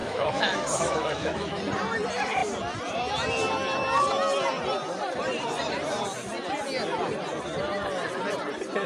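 A close crowd of children and adults talking over one another, many overlapping voices at once.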